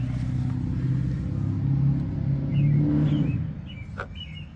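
An engine running steadily, rising a little in pitch about two seconds in, then fading away after about three and a half seconds. A few faint bird chirps near the end.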